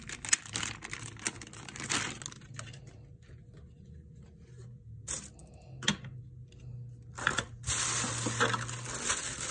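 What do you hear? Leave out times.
Clear plastic figure packaging being handled: a blister tray and a thin plastic bag crinkling and rustling as the bag is peeled off a black display base, with scattered sharp clicks and taps of plastic on plastic.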